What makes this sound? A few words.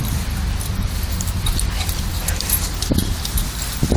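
wind noise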